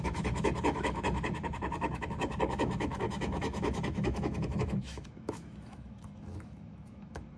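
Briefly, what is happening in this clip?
A plastic scratcher scraping the coating off a paper lottery scratch-off ticket in rapid back-and-forth strokes, clearing the boxes of a play area.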